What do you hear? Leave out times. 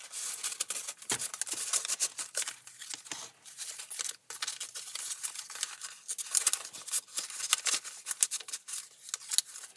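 Paper rustling and crinkling: journal pages are turned and a printed book-page envelope is handled and folded, making many short rustles and light clicks throughout.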